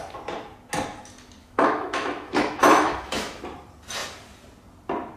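A hand tool working the bolts of a Harrison 140 lathe's metal belt cover: a string of irregular sharp metallic knocks and clanks, about ten in all, the loudest near the middle.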